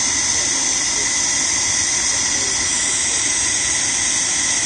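Steady, even hiss of air being blown by a machine, strongest in the high range and unchanging throughout.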